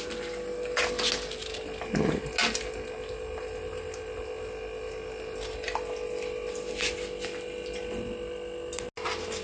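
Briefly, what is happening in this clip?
Metal cooking pots and lids clanking now and then, over a steady, even-pitched hum.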